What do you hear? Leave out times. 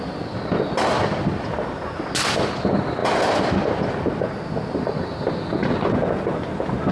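Distant Fourth of July fireworks going off: a constant rumble and crackle of overlapping booms.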